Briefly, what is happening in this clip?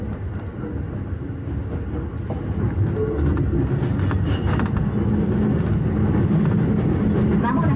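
Running noise of a JR East E233-8000 series electric train heard from the driver's cab, with a steady motor hum.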